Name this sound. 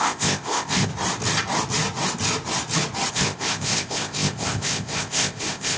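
hacksaw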